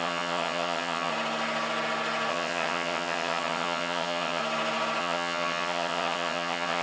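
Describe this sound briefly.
MDF rose engine lathe running through a cutting revolution: a steady motor hum and whine with several fixed tones that do not change.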